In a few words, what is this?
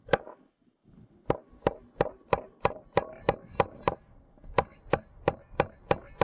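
hammer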